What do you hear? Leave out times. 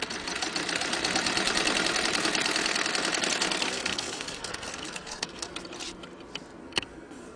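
Vintage West German Frister & Rossmann sewing machine stitching through heavy fabric: a few sharp clicks.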